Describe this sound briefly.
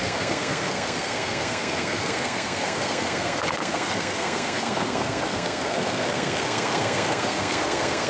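Running water flowing steadily, like a stream, with a few faint knocks.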